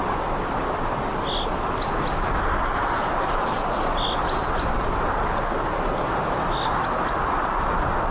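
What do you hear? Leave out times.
Wind rustling through the hedge and trees in slow swells.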